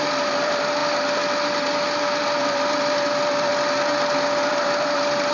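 DC shunt motor running steadily on a brake-test rig, with its brake drum loaded to about 5 amperes: a low, even hum with one constant whine in it.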